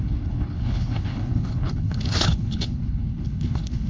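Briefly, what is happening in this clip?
Sulcata tortoises biting and tearing at flower petals and lettuce leaves.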